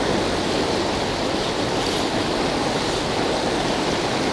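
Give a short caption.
Fast, rocky trout stream rushing through a whitewater riffle close by, a steady loud rush of water.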